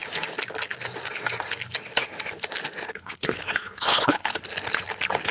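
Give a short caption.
Close-miked eating of black-bean-sauce noodles: continuous wet chewing with clicks and scrapes of a spoon.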